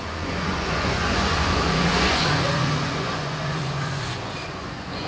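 A motor vehicle passing by: its engine hum and road noise swell to a peak about two seconds in, then fade.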